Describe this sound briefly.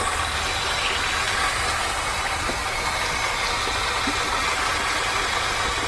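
Garden hose running, a steady spray of water onto a fish and its cutting board as it is rinsed.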